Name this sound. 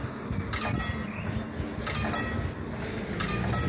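crossing bell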